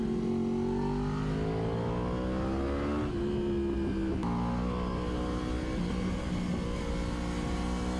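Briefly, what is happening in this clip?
Yamaha R1 inline-four sport-bike engine heard from the rider's seat under acceleration and roll-off through bends. Its pitch climbs and falls several times.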